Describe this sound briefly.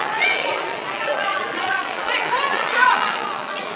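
Many people talking at once in a gymnasium: a steady murmur of overlapping chatter from spectators and players, with no single voice standing out.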